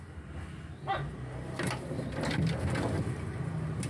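A handful of sharp knocks and bumps, the loudest about two and a half seconds in, over a low steady hum.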